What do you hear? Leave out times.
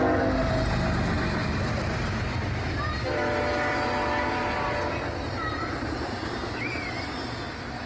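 Freight locomotive horn sounding two chord-like blasts.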